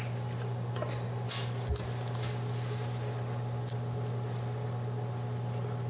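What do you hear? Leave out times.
Clicks and a sharp knock from handling a plastic vegetable-oil bottle and measuring spoon.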